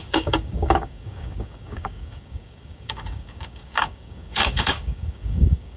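Bolt of a Savage bolt-action .243 Winchester rifle being worked between shots: a series of sharp metallic clicks and clacks, with a loud cluster at the start and the loudest burst of clacks about two-thirds of the way through.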